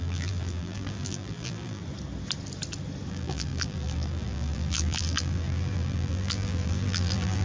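Steady low drone of a distant engine running, with scattered faint sharp clicks and ticks.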